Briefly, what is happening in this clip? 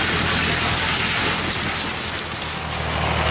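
Farm machinery engine running steadily with a mechanical rattle.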